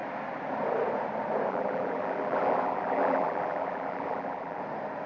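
Steady rushing noise of a Toei 12-000 series Oedo Line subway train standing at an underground platform, a little louder for a couple of seconds around the middle.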